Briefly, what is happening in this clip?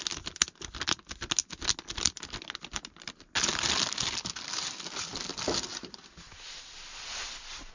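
Crinkling and crumpling of an empty foil freeze-dried meal pouch and a plastic zip-top bag being handled and folded, a dense crackle of many small clicks.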